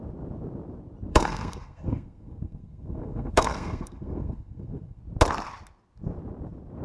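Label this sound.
pistol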